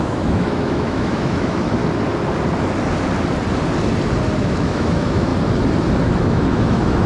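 Steady rush of ocean surf washing on a beach, mixed with wind.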